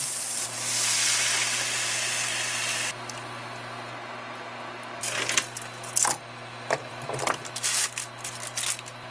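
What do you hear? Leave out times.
Sliced vegetables and chili flakes sizzling in hot oil in a frying pan while a wooden spoon stirs them.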